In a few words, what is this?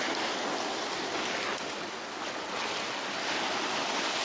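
sea surf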